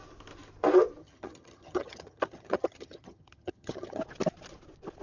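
A paint brush dabbing and stroking wet epoxy resin over the inside of a model boat hull, giving a run of soft, irregular taps and wet brushing strokes. There is a louder bump about half a second in.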